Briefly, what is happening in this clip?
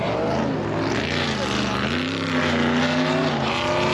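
Off-road race car engines revving hard on a dirt course, their pitch rising and falling with the throttle.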